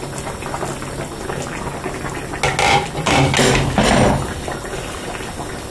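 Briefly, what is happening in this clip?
A pot of fish pepper soup boiling on a gas hob, giving a steady bubbling hiss. A wooden spoon knocks and scrapes against the pot and chopping board.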